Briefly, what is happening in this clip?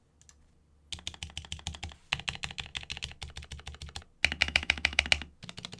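Mechanical keyboard with spray-lubed Gateron Red linear switches in an acrylic GamaKay K66 case, typed on over a deskmat.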